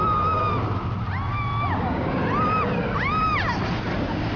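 Roller coaster riders screaming, four held screams in quick succession, over the coaster's loud, steady rumble.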